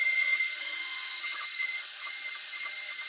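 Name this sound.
router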